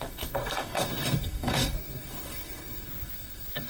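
A floppy disk pushed into the Amiga 500's built-in 3.5-inch floppy drive: a run of light clicks and rattles, then a sharp clack about one and a half seconds in as the disk seats, and two more clicks near the end.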